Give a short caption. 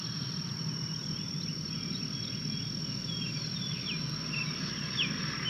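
Evening woodland ambience: a steady high-pitched insect drone.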